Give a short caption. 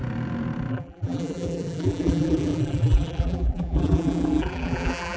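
Stepper motors of a homemade CNC pencil plotter built from salvaged CD-ROM drive mechanisms, buzzing and whining as they drive the pencil across the paper.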